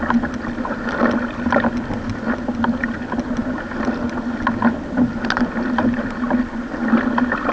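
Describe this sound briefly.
Water rushing and slapping along a Stellar SR G2 surfski hull in rough, wind-driven sea, with irregular sharp splashes and a steady low hum underneath.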